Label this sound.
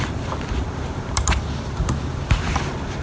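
laptop keyboard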